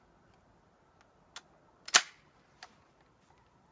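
Chiappa M1-9 9mm carbine's action worked by hand to clear a failure to feed: a few faint metallic clicks, with one sharp, louder metallic snap about two seconds in.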